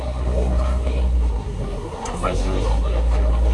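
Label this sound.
bus engine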